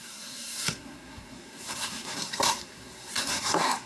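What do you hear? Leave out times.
A chef's knife cutting tomato and green onion on a wooden cutting board, each stroke ending in a knock of the blade on the wood.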